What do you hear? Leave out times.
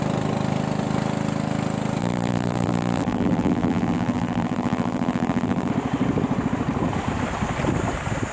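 Small engine of a wooden river longboat running steadily at speed.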